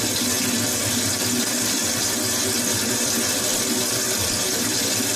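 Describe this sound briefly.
Kitchen sink tap running, a steady, unbroken stream of water splashing into the sink basin.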